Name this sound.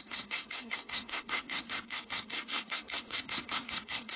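file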